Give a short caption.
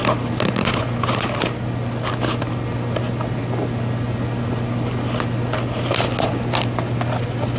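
Sparse light clicks and scratches from a hermit crab's shell being handled by fingers as the crab crawls on a cloth surface.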